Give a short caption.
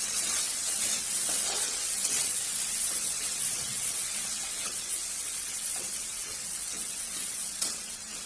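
Tomatoes and green chillies sizzling in hot oil in a metal wok, stirred with a spatula that scrapes and knocks against the pan now and then.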